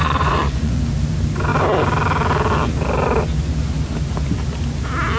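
Three-week-old puppies growling in play as they wrestle, in four short bouts.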